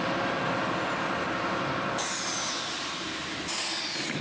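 BEASEE ATC CNC router with a boring and drilling unit running: a loud, steady machine noise with rising and falling high whines. The sound changes abruptly about two seconds in and again near the end.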